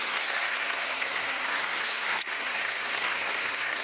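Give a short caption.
Audience applauding.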